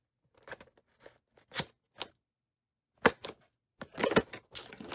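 Small white cardboard box handled and opened by hand: a series of short scrapes, rustles and sharp clicks from the cardboard, with a denser run of them near the end.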